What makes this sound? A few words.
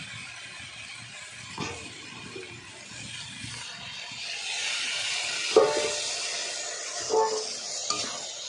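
sizzling pan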